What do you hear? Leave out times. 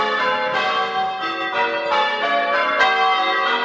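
Church tower bells being change rung: the bells strike one after another in a steady, unbroken run of changes, each note ringing on into the next.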